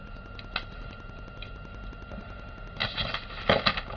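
Steady low room hum, then about three seconds in a brief rustle of a paper sheet being handled and shifted on the table, lasting about a second.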